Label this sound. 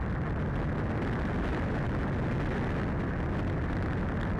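wind noise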